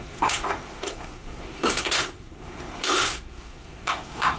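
A handful of short metallic clinks and scrapes from a screwdriver and motor parts being handled on a wooden workbench, the loudest about three seconds in.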